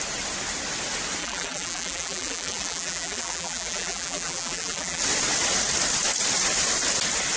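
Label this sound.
rain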